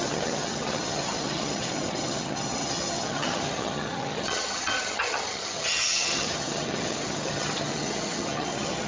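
Steady factory-floor machinery drone. A few sharp metal clicks come about five seconds in as a golf iron is worked in a loft and lie bending machine, followed by a short burst of hissing air.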